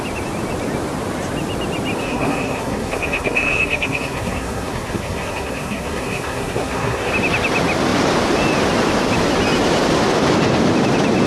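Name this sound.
ocean waves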